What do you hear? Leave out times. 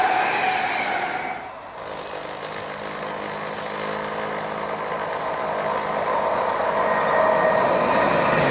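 Locomotive-hauled passenger train of Mark 3 coaches behind a Class 90 electric locomotive passing at speed, with a continuous rumble and clatter of wheels on rail.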